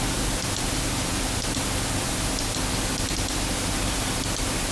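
Computer mouse button clicked over and over, short sharp press-and-release clicks in close pairs about once a second, with a quicker run of four clicks around three and a half seconds in. A steady low electrical hum runs underneath.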